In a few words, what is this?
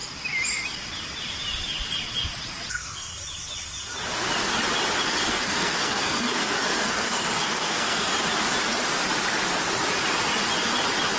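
stream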